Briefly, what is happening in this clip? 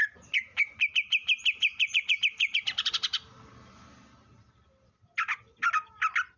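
Male greater green leafbird singing loudly in fast trills of rapidly repeated notes. The trills alternate with varied falling whistled phrases, with short pauses between them.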